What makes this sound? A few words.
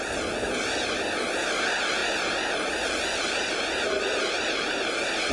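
diesel engine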